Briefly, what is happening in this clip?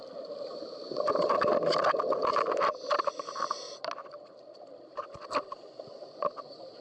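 Scuba diver breathing underwater through a regulator.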